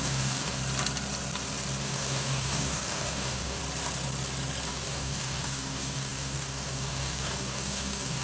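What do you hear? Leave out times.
John Deere 3720 compact tractor's diesel engine running steadily under load while driving a Fehrenbach Bingo 1.60 flail mower through tall grass, the flails adding a constant rushing noise over the engine.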